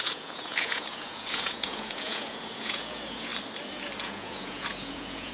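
A person chewing a fresh Gynura procumbens leaf: a run of irregular crisp crunches, thinning out toward the end, over a faint steady high tone.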